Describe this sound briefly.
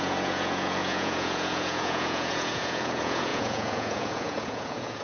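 ATV engine running while riding along a trail, its pitch shifting with the throttle.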